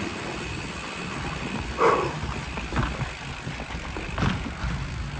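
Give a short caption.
Mountain bike riding a rough dirt trail.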